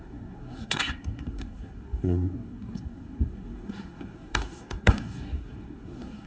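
Scattered computer keyboard clicks, about half a dozen sharp keystrokes spread over several seconds, over a faint steady hum.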